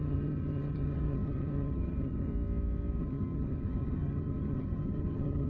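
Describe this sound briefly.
A jetliner's turbofan engines at takeoff thrust, heard from inside the cabin during the takeoff roll: a loud, steady rumble with several steady whining tones over it.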